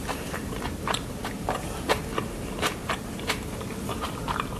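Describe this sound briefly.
Chewing a mouthful of japchae, glass noodles with vegetables.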